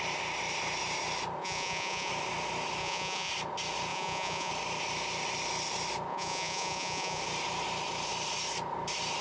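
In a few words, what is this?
airbrush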